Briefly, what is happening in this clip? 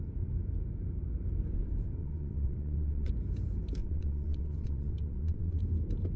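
BMW 440's engine running and revved under light throttle, heard as a steady low rumble from the driver's footwell, with several louder swells.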